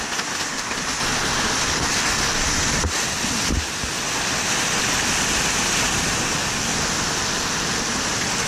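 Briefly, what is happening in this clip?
Whitewater rapids rushing steadily around a kayak, with paddle strokes in the water.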